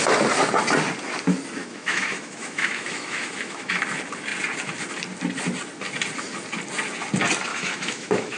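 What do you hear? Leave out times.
A potbelly pig rooting and pushing into a cardboard box: cardboard knocking and scraping, with the pig's grunts.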